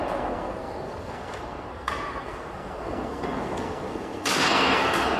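Combat robots clashing in the arena: a sudden loud crash about four seconds in, which rings and dies away over a second or more. Before it, from about one and a half seconds in, comes a short stretch of hiss with a faint steady whine.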